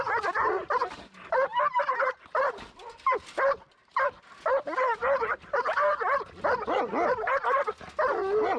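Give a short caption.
Penned dogs barking excitedly in rapid, overlapping barks with barely a pause, begging for raw meat at feeding time.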